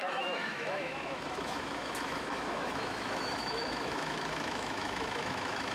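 Outdoor crowd chatter with a vehicle engine running nearby. The engine's low rumble grows stronger about four to five seconds in.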